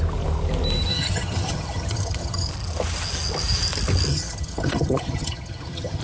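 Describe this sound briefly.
Low, steady rumble of wind and water against a small boat's hull while a fish is being fought. Two sharp knocks come in quick succession late on.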